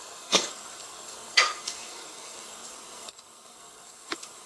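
A serving utensil clinking against cookware as roast beef and vegetables are scooped out of a roasting pan. There are two sharp clinks about a second apart, the second with a brief ring, then a few faint taps near the end.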